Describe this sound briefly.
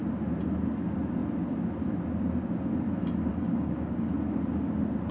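Steady low drone of unseen background machinery, with scattered faint metallic clicks as a small set screw is worked by hand into its threaded hole in the rusty end housing of an antique Allis-Chalmers electric motor, not yet catching its threads.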